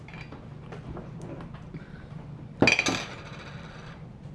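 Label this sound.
glass jar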